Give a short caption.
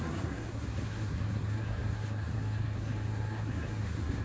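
Four-wheeler (ATV) engine running steadily under way, a constant low drone with only slight changes in pitch.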